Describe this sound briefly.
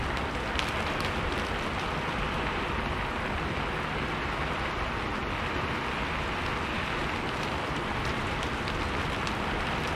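Steady rain falling, an even hiss with scattered sharper drop hits.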